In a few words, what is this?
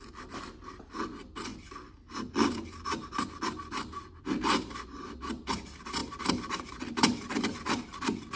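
chisel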